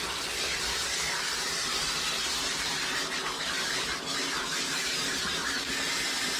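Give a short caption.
Water spraying from a garden-hose spray nozzle onto a dog's soapy coat, rinsing out shampoo.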